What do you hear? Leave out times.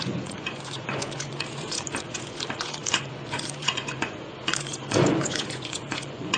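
Silicone spatula stirring hot milk in a non-stick pan while custard mixture is poured in, with liquid sloshing and many light clicks and scrapes against the pan over a low steady hum.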